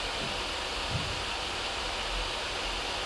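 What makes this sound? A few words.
room tone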